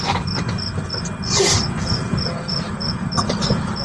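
Crickets chirping in a steady, even rhythm, about three short high chirps a second. A brief rustle cuts across them about one and a half seconds in.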